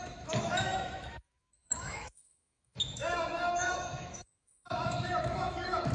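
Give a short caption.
Basketball game on a hardwood gym floor: ball bouncing and players' feet on the court, with voices shouting and calling out, echoing in a large gym. The sound drops out completely a few times.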